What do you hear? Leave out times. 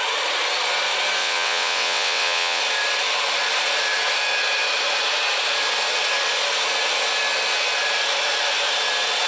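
Oster power pipe threading machine running, spinning a steel gas pipe while its wheel pipe cutter is screwed down to cut the pipe through.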